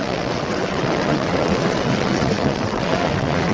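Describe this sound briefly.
Triple Mercury 450R outboards on a center-console boat running slowly while towing another boat, a steady low engine hum that steps down slightly in pitch a couple of times. Waves wash and wind buffets the microphone throughout.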